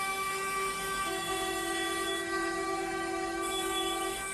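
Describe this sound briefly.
Bus horns held in long, steady blasts, several sounding together, as a convoy of coaches honks in protest.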